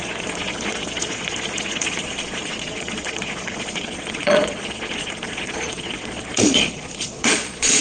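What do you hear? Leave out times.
Peas, corn and shrimp simmering and bubbling in a wok.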